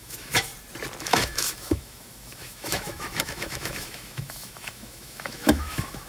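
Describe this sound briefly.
Stock gear lever of a Lexus SC300's five-speed manual gearbox being moved through the gears: a series of separate light clicks and clunks as it drops into and out of the gates.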